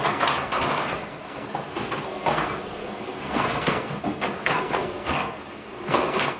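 Clattering and sharp knocks of metal and dishware in a commercial dish room, over a constant noisy background.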